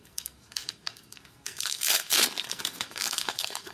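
Foil Pokémon booster pack wrapper crinkling as it is handled and opened, in a run of short crackles with a louder stretch about halfway through.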